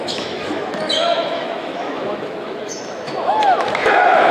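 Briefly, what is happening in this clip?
Live game sound of high school basketball in a gym: the ball bouncing on the hardwood floor amid indistinct shouts and chatter from players and spectators, echoing in the hall. Louder swells of voices come and go with the play.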